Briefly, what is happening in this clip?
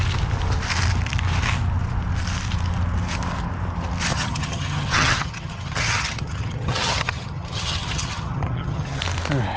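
Footsteps pushing through dense forest undergrowth and leaf litter.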